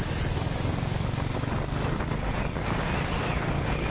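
Steady low rumble of wind buffeting the microphone, mixed with the running noise of the vehicle being driven down the street.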